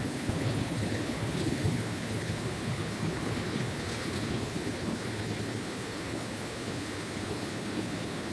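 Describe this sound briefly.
Märklin H0 model trains, including a V 216 diesel locomotive with passenger coaches, running on metal track: a steady running noise of motors and wheels with a low hum underneath.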